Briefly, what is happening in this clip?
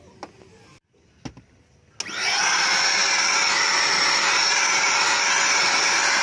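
Deerma DX115C handheld corded vacuum cleaner running steadily while sucking dust from a car's floor mat.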